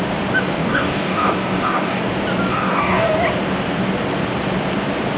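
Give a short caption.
Coton de Tulear puppies whimpering.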